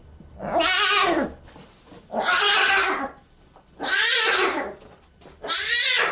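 White lion cub mewling: four short, meow-like calls about a second and a half apart, each rising and then falling in pitch.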